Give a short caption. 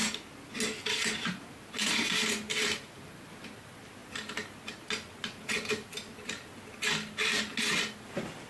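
Metal parts of a Sauer 303 rifle action being handled and fitted by hand: irregular scraping, rubbing and small clicks as a side plate of the cocking rail is worked into the receiver.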